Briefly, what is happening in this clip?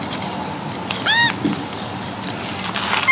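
Juvenile Australian magpie calling repeatedly at close range.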